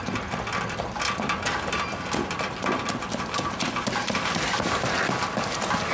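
Running footsteps on a dirt trail and then on pavement: a quick, uneven series of footfalls that grows louder and denser about halfway through.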